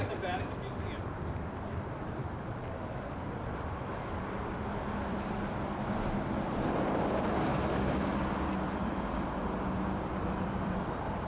Rijeka, Croatia - Intro Outro 2017 Walking
Walking before...2017